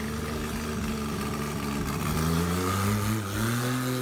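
A motorboat engine running, its pitch climbing steadily from about halfway through as it speeds up.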